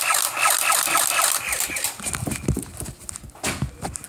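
A rapid run of sharp clicks for about the first second and a half, then several separate dull thuds of running footsteps on a carpeted floor.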